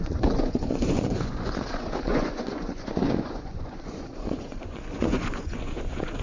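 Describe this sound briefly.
Mountain bike riding down a snow-covered trail: wind buffeting the camera microphone over the rolling tyre noise, with frequent knocks and rattles as the bike goes over bumps.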